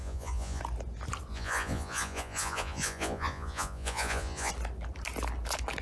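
English bulldog chewing and smacking on a dog treat: a string of quiet, irregular crunchy clicks of the mouth and teeth.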